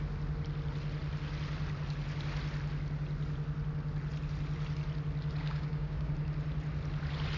Richmond Terrace, Staten Island
waves, ships, binaural recording
NY, USA, 12 January